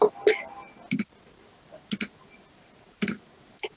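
Computer mouse clicking: a handful of short, soft clicks spread over a few seconds, some in quick pairs, with little else between them.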